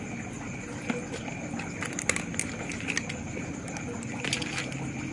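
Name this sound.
multimeter probes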